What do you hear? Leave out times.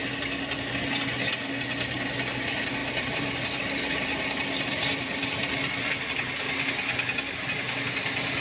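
New Holland 8060 combine harvester's diesel engine running as the machine travels on its tracks, a loud steady mechanical din.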